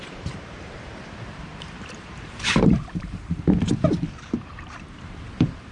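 A short splash about three seconds in as a snook is let back into the water, then a few knocks and footsteps on the fibreglass deck of a small boat, with light wind noise.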